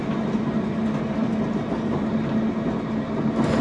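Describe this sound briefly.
Manx Electric Railway electric tramcar running along the track, heard from its open wooden front platform: a steady low hum under the running noise of the wheels.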